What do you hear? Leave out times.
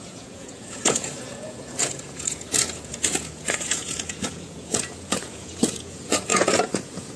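A spade digging dry, stony soil: irregular strokes of the blade chopping and scraping into dirt and gravel.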